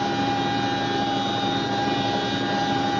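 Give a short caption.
CH-47 Chinook helicopter heard from inside its cargo cabin: engines and rotors running with a steady drone and a high, constant whine.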